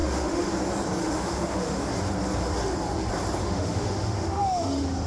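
Winged sprint car engines running around the track in a loud, steady din, with an engine note now and then gliding down in pitch, and people's voices mixed in.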